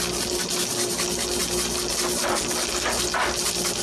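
Butter sizzling steadily as it melts in a hot cast iron skillet, with a low steady hum under it. Two brief louder noises break in during the second half.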